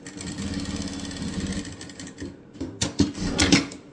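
Industrial straight-stitch sewing machine running a seam through cotton strip patchwork with rapid even stitching for about two and a half seconds, then stopping. A few loud sharp clicks follow near the end as the fabric is handled.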